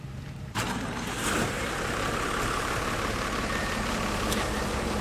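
Heavy diesel engine of construction machinery (excavator or tipper truck) running steadily, suddenly much louder about half a second in.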